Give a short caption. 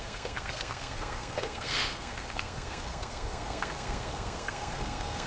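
Water trickling and splashing on wet lake ice over a steady low rumble.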